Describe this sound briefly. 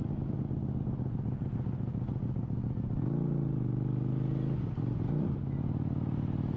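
QJMotor SRV400 V-twin motorcycle engine running under way.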